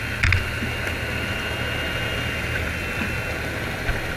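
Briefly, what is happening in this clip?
Muffled underwater sound picked up by a drop camera in its housing: a low steady hum, with a few dull knocks and bumps now and then and one sharp click late on.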